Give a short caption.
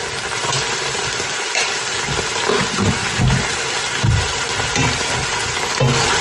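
Wooden spoon stirring curry in a steaming stainless steel stockpot, knocking repeatedly against the pot, over a steady hiss from the hot, sizzling liquid.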